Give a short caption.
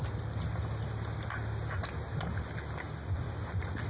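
A cat eating wet food from a bowl.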